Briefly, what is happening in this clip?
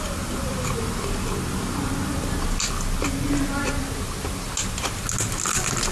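Close-up eating sounds: chewing.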